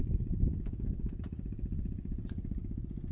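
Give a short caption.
A small engine running steadily with a low drone, rising and falling slightly in loudness, with a few faint clicks over it.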